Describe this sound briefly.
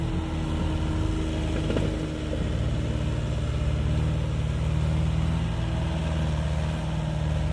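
Mahindra 575 tractor's diesel engine running hard under heavy load, hauling a loaded trolley so that the front wheels lift. The engine note is steady.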